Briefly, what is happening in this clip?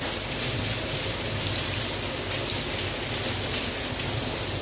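Plastic-bristle dish brush scrubbing a soapy stainless-steel sink, a rapid scratchy rubbing with a few sharp knocks against the steel.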